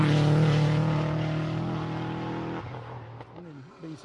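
Subaru Impreza rally car passing close at speed, its flat-four engine note running steady and fading away over about three seconds as it goes off down the stage.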